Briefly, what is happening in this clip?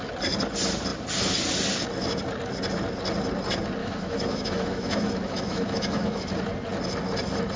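Milling machine running steadily, its toothed form cutter cutting the teeth of a bronze worm wheel.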